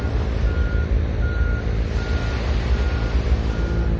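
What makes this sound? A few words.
reversing alarm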